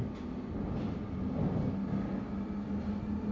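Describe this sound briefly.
A London Underground 1996 Tube Stock train accelerating, heard from inside the car: the Alstom GTO inverter traction motors whine in steady tones that climb in pitch as the train gathers speed.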